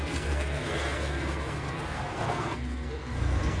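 A steady low rumble, with vegetables being dropped and stirred into a steel cooking pot.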